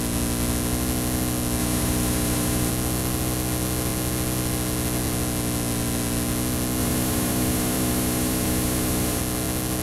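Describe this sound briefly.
Steady hiss and electrical mains hum from a blank, unrecorded stretch of videotape, with no programme sound.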